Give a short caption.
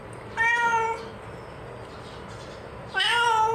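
Domestic cat meowing over and over.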